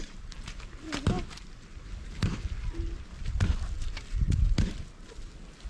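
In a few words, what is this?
striking tool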